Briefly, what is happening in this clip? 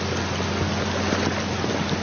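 Steady rain falling on flooded streets, an even hiss with a faint steady low hum beneath it.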